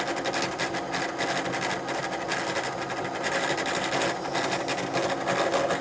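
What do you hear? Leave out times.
Benchtop drill press running and drilling a small hole through a thin metal strip, a dense steady rattling whir.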